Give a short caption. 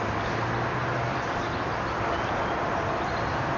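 Steady outdoor ambience: an even hiss with a few faint bird chirps.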